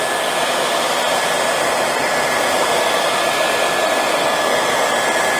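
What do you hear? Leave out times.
High-wattage handheld hair dryer blowing steadily, held close over wet paint to dry it: an even rush of air with a thin, steady whine from the motor.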